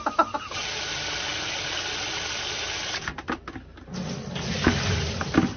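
Hot water poured in a steady stream for about two and a half seconds, then stopping, followed by lower, uneven sloshing. The hot water is being used to scald live frogs.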